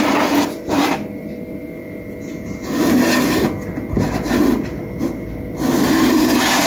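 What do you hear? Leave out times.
Cardboard model-car box being handled and opened, and the acrylic display case taken out, giving rubbing and scraping noises.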